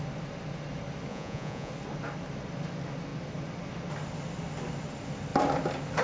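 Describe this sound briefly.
Steady low machine hum of a commercial kitchen.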